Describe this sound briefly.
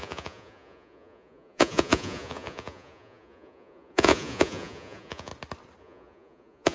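A 100-shot, 26 mm firework cake firing its shells.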